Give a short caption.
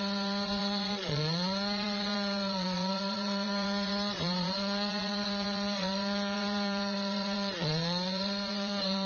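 Maestro MT6500L two-stroke chainsaw cutting into a teak trunk.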